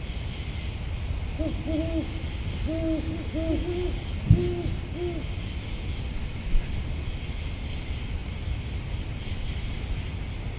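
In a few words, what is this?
owl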